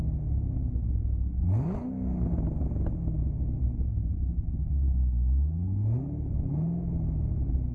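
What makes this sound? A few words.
car engine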